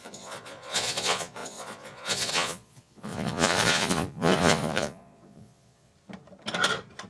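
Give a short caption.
Gacha capsule-toy vending machine being worked by hand: the dispensing handle is cranked with mechanical clicking and clattering, and a chocolate egg tumbles down into the chute.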